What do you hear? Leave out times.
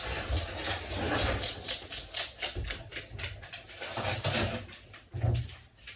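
A dog's claws clicking on a tiled floor as it walks, a run of light, irregular clicks.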